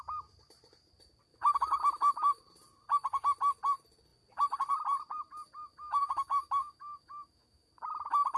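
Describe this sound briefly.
Zebra dove (perkutut) calling over and over.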